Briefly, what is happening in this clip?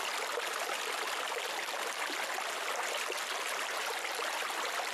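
Shallow stream flowing and babbling over rocks, a steady rush of water with small splashes and trickles.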